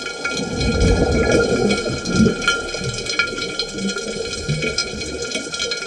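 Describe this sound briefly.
Underwater recording on a reef.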